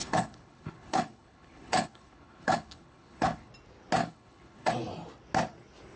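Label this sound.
knocking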